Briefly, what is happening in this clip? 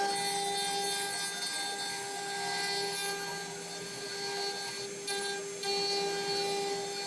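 CNC wood router spindle running with a steady whine while its bit carves a wooden blank held on the rotary axis.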